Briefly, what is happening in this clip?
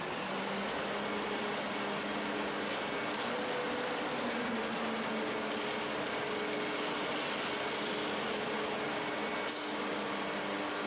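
CCC Amrep front-loader garbage truck's engine and hydraulics working as a dumpster is emptied into the hopper and lowered.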